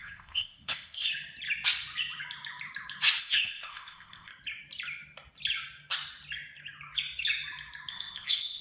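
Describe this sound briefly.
Pet budgerigar warbling close by: an unbroken stream of quick chirps, squeaks and sharp clicks with no real pauses.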